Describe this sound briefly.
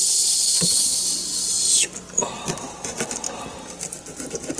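Kitchen knife sawing and scraping through a cutlassfish along its bones on a plastic cutting board, with frequent small taps and clicks of the blade.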